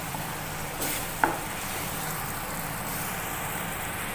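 Watery spice-and-garlic paste sizzling and bubbling in oil in a frying pan while a wooden spatula stirs it, the water cooking off. A single light knock about one and a half seconds in.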